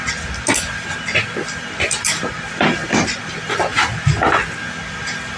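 Mouse clicks and online chess-board piece-move sounds: a scattered run of short, sharp clicks and knocks, two of the loudest close together about two and a half seconds in.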